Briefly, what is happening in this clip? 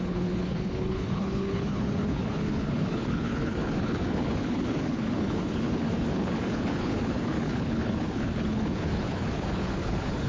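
1996 Suzuki GSX-R750 SRAD's inline-four engine running on the road, heard from the rider's helmet mic under heavy wind noise.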